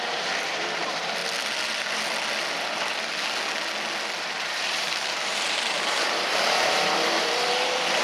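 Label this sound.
car engines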